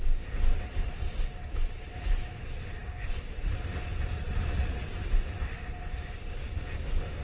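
Wind buffeting an action camera's microphone in gusts while a kiteboard planes over choppy sea, with the hiss of spray from the board and a faint steady tone underneath.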